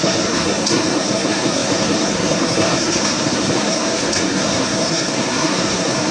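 Mushrooms in their own liquid being stirred in a pan: wet squishing with a few light clicks of the utensil against the pan, over a steady hiss of cooking.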